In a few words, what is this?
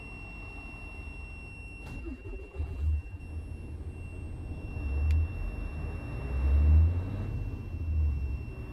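truck engine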